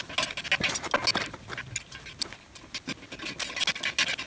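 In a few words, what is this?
bolt hardware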